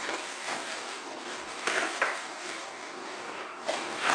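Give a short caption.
Cardboard packaging being handled during an unboxing: the box and its inner packing sliding and rubbing against each other in a run of irregular scrapes and rustles.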